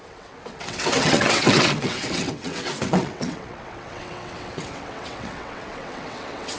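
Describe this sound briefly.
Handling noise as objects are picked up and moved.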